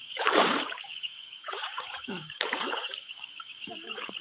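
Water splashing in a shallow stream: a loud splash about half a second in and a shorter one near three seconds, with trickling water between.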